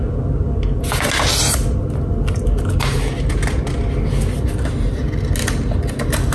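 Paper insert pages of a ring-bound planner being turned and handled by hand, rustling in a few short bursts, the loudest about one to one and a half seconds in.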